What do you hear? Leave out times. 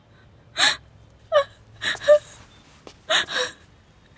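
A young woman crying in short gasping sobs, about a dozen catches of breath, often in pairs, some ending in a brief whimper.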